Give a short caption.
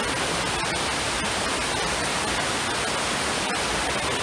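Waterfall spilling down a rock face beside a river: a steady, even rush of water.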